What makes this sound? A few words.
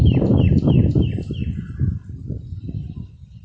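wind and bird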